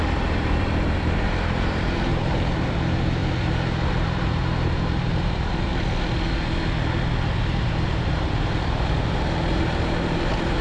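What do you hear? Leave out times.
Motorbike engine running steadily on the move, with wind noise on the microphone.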